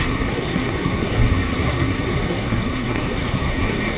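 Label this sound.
click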